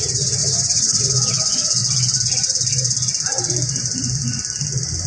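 Cicadas singing in the tree canopy: a continuous, high-pitched buzz with a fast, even pulse, steady throughout.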